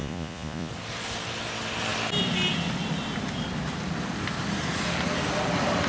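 Loud road traffic noise with a vehicle engine running close by. Short high tones come through about two and a half seconds in, and the sound cuts off suddenly at the edit.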